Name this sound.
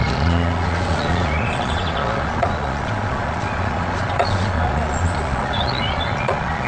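clicks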